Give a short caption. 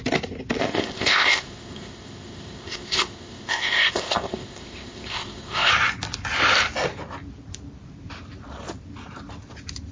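A rigid cardboard box being handled and worked open: the lid scraping and rubbing against the base in short, separate strokes.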